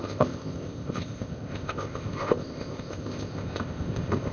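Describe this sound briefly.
Plastic A-pillar trim of a 2012 Toyota Avanza being pulled off by hand: irregular sharp clicks and knocks as the clips let go and the panel is worked loose.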